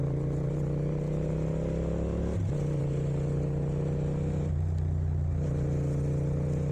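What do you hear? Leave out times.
Yamaha MT-07's 689 cc parallel-twin engine and exhaust running on the road. It rises in pitch again and again as it accelerates, broken by short drops at the gear changes and where the throttle is closed.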